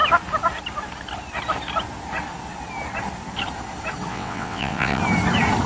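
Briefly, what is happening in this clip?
Spotted hyenas giggling.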